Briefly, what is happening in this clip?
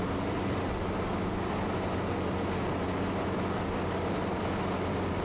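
Heavy diesel farm machinery at a maize harvest, a forage harvester and tractors, running steadily: a constant loud engine drone with a dense rushing noise over it.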